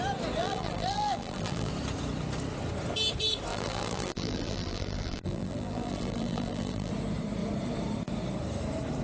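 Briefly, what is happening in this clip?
Steady engine and road rumble from riding in traffic.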